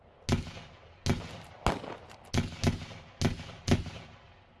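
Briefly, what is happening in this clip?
Gunfire: a few sharp shots.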